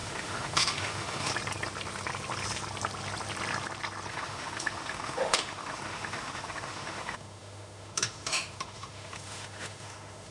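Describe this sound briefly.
Lihapiirakka, yeast-dough hand pies filled with mince and rice, deep-frying in hot oil in a stainless steel pan.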